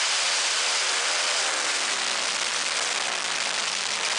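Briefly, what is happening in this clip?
Onboard sound of a Yamaha flat-track racing motorcycle at speed: the engine's pitch rises and falls through the laps under a heavy rush of wind on the mounted camera's microphone.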